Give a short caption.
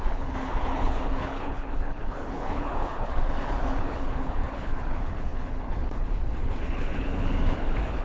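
Wind buffeting the action-camera microphone on a moving electric mountain bike, with tyre and ride noise surging unevenly and a thin, steady hum underneath.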